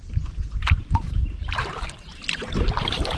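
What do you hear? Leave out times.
Kayak paddle strokes.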